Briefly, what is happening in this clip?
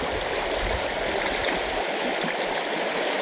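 Shallow river running over a stony bed: a steady rush of flowing water.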